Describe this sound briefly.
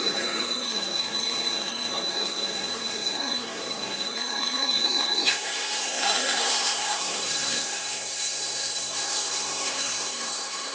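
Routech OIKOS CNC beam-processing center machining a wooden beam with a circular saw head: the motor runs with a steady high whine under the noise of the blade in the wood.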